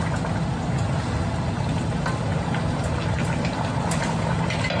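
Chicken afritada simmering in a steel wok, sauce bubbling and sizzling, with a wooden spatula knocking against the pan a few times as it is stirred, over a steady low hum.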